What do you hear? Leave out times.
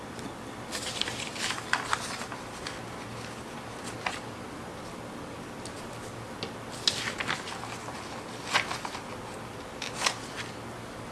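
Metal tweezers handling sticker paper: short clusters of small clicks and crinkles as a sticker is peeled off the sheet and pressed down, a few times over a faint steady hiss.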